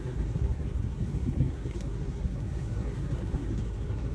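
A sailboat's auxiliary engine running steadily under way, a low, even drone with a rapid pulse.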